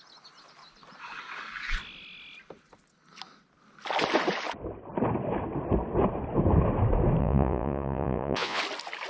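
Northern pike thrashing and splashing at the water's surface beside a kayak, starting about four seconds in after a quieter stretch. For several seconds the splashing plays back slowed down, deep and drawn out, before returning to normal speed near the end.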